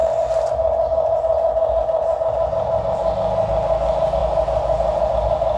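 Steady high-pitched whine of the small electric motors in radio-controlled toy excavators working their arms and buckets, with a low rumble underneath.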